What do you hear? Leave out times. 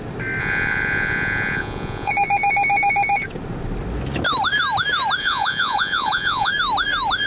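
A RadioShack NOAA weather radio sounds a severe thunderstorm warning.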